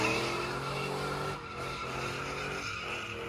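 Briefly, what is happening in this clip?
Pickup truck doing burnouts and donuts. Its engine revs up and down several times while the spinning rear tyres squeal and skid.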